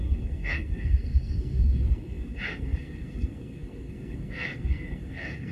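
Wind buffeting the microphone in uneven gusts, with about five short high chirps scattered through it.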